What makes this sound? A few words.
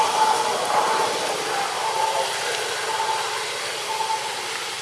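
ambient noise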